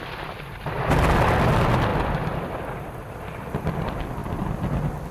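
A long roll of thunder: it swells to a loud crack-and-rumble about a second in, then rumbles on more softly.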